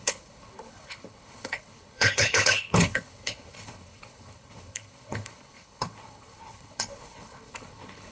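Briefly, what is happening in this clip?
A utensil clinking and scraping against a metal mixing bowl as cake batter is stirred: scattered light clicks.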